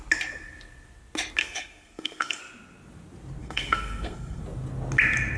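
Small hard objects clicking and clinking as they are handled inside a cabinet: about half a dozen sharp taps, several leaving a short ringing tone. The loudest comes near the end.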